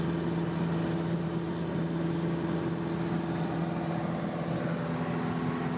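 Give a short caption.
Cabin noise of a small propeller airplane in flight: its piston engine and propeller drone steadily, heard from inside the cockpit.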